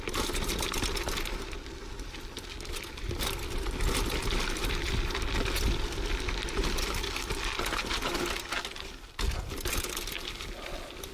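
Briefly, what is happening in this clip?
Mountain bike rolling along a rocky dirt singletrack: tyres on dirt and stones, with the bike rattling and clicking over bumps and a few sharper knocks, over a steady low rumble of wind on the camera microphone.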